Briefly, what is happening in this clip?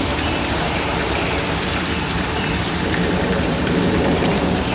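Hot water pouring steadily from a kettle into the water pan of a Masterbuilt electric smoker, splashing.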